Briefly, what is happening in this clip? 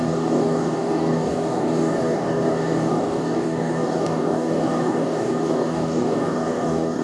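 Cabin noise inside an Airbus A321-231 climbing after takeoff: the steady drone of its IAE V2500 turbofan engines and the rush of air past the fuselage, with several steady tones held through it.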